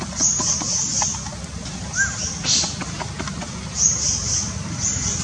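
Outdoor ambience: a steady low rumble under short, repeated bursts of high-pitched chirring, with one brief chirp about one and a half seconds in and a few small clicks.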